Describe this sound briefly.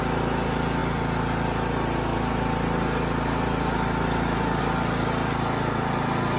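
Craftsman T110 riding mower's engine running steadily as the tractor drives along.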